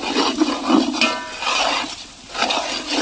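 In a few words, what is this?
stirring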